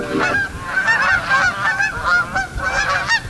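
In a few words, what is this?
geese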